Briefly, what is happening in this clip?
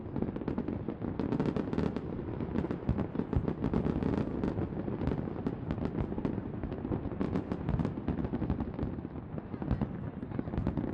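Fireworks display.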